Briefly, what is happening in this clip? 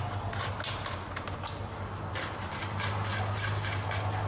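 Irregular metallic clicks and taps of a small wrench working loose the 10 mm nuts that hold the recoil starter onto a Honda HRX217 lawn mower's engine shroud, over a steady low hum.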